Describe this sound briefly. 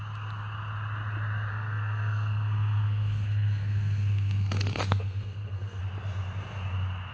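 Cow tearing and chewing grass taken from a hand.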